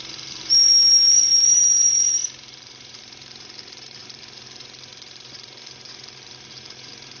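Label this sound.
steam whistle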